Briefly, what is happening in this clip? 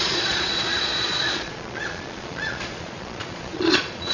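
Cordless drill with a screwdriver bit running screws into a hot tub pump's housing, snugging them up without full tightening.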